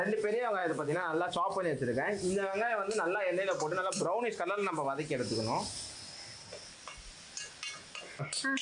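A person's voice fills the first half. A metal spoon then scrapes and clicks against a steel kadai as food is stirred, with the voice returning briefly near the end.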